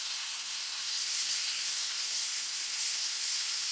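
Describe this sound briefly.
Wood lathe turning, a cutting tool shaving the spinning wood with a steady hiss.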